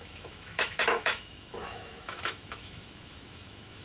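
Hands handling a small model part and tissue paper on a desk: a quick run of three sharp clicks about a second in, then fainter rustles and ticks.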